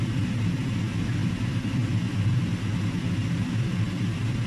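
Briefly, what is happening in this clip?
A steady low rumble, with a few sharp clicks of a metal fork against a ceramic bowl as salted egg yolks are mashed.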